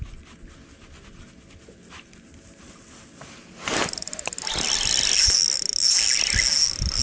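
Spinning reel being cranked to bring in a hooked smallmouth bass. A steady high whirring starts suddenly about halfway through, with low knocks from the rod being handled underneath.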